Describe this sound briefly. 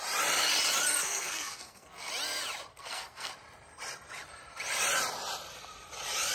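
Associated 1/8-scale electric buggy with a Spektrum Firma 2050 kV brushless motor and 150 A ESC driving past several times: the motor and drivetrain whine swells as it approaches and drops in pitch as it moves away with each pass.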